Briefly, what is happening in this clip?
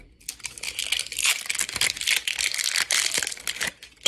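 Stiff plastic packaging of shower curtain rings crinkling and crackling as it is handled and pulled open.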